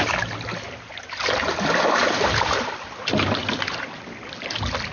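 Water splashing and churning as a hooked fish fights at the surface, in swells that peak about one and a half seconds in and again a little after the three-second mark.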